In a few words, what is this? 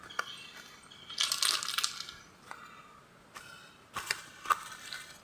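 dry leaves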